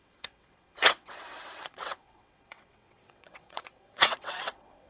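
Cordless driver with a socket bit running in two short bursts, about a second in and about four seconds in, backing screws out of a plastic carburetor cover, with a few clicks of handling between.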